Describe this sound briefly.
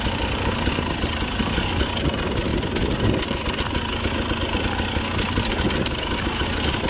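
Onboard sound of a Husqvarna TE250i 250 cc two-stroke single-cylinder enduro bike.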